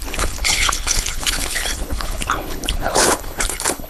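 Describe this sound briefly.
Close-miked slurping and chewing of soy-sauce glass noodles, many short wet mouth sounds coming irregularly, with now and then a light clink of chopsticks against the pot.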